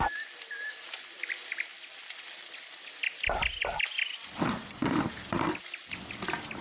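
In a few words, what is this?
frying pan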